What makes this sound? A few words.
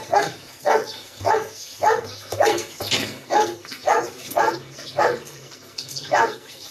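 dog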